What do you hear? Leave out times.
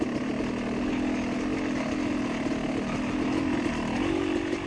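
Dirt bike engine running under load along a rough trail, its revs rising and falling with the throttle.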